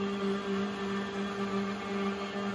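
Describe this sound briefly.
Makita RT0700C trim router running as the spindle of a Shapeoko 4 XL CNC, a steady whine with a constant pitch.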